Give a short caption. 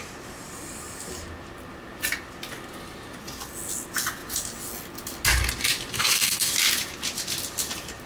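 Plastic shrink-wrap being picked open and torn off a book.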